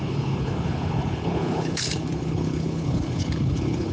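Steady low rumble of background noise, with a faint hum in it, and one sharp click about two seconds in, then a few faint ticks.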